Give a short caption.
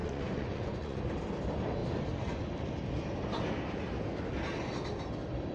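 Empty oil tank cars of a freight train rolling past close by: a steady rumble of steel wheels on rail, broken by irregular clacks as the wheels pass over rail joints.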